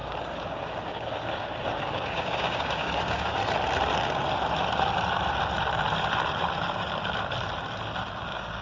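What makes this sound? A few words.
model train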